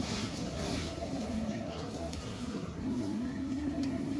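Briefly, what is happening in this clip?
Inside an Alexander Dennis Enviro400 double-decker bus on the move: the engine and drivetrain run with a steady rumble and a whining tone.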